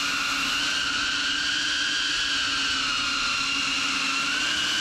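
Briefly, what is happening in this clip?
FPV quadcopter's brushless motors and propellers, on a 6S battery, whining steadily in flight, the pitch rising and falling over and over as the throttle changes.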